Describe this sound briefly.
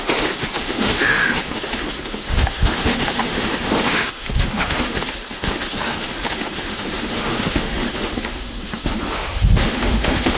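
Mountain bike descending a downhill trail: tyres rumbling over gravel and rock, with the bike's chain and frame rattling and knocking throughout.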